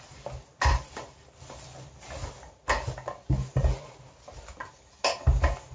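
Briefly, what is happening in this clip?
Rolling pin rolling a ball of oiled dough out flat on a pastry mat: irregular soft knocks and rubbing as the pin is pushed back and forth, lifted and set down.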